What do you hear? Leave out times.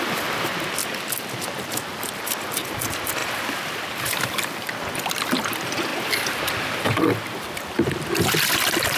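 Water sloshing and splashing in a small wooden boat as a bucket of water is tipped out, with knocks and thumps against the hull from handling.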